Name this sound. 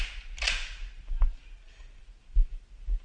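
toy blaster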